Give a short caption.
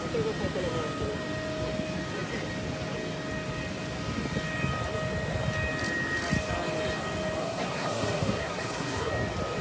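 Jet aircraft running on the ground: a steady high whine over a low rumble.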